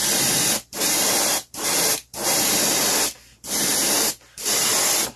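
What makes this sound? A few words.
airbrush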